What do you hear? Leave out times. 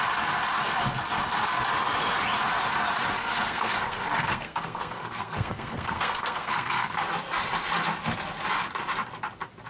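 Dry rustling and light clicking of willow rods rubbing against each other as the upright stakes of a woven basket are gathered and handled by hand.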